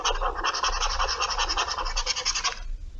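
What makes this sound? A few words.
mouse pad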